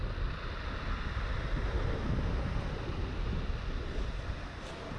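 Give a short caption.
Wind buffeting the microphone over small waves breaking and washing up a shingle beach.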